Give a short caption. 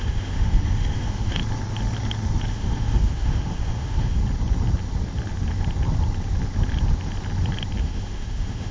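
Motorcycle running at road speed while riding, a steady low rumble mixed with wind noise on the microphone.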